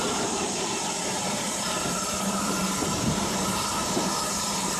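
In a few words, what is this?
steam locomotive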